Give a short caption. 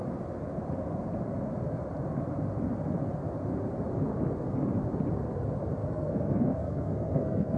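Boeing 737-200's Pratt & Whitney JT8D turbofans at take-off power, a steady deep jet rumble as the airliner climbs away.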